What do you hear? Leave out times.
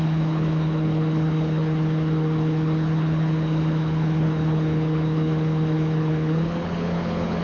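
Turbocharged Detroit Diesel 4-53T two-stroke diesel running at a steady speed.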